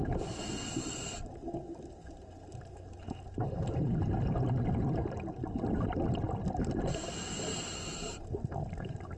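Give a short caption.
Scuba diver breathing through a regulator underwater.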